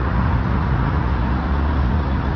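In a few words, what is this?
car horn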